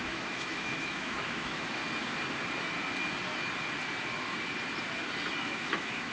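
Boeing 757 airliner's jet engines running steadily at low power as it rolls out along the runway after landing, a steady rumble with a thin high whine over it.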